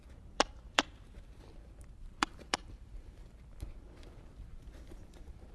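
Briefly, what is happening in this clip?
Sharp, short clicks in two quick pairs.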